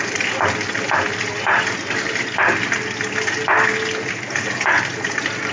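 A kitchen knife chops onion on a wooden cutting board: sharp knocks of the blade hitting the board at an uneven pace, roughly one a second.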